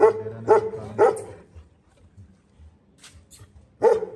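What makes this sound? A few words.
dog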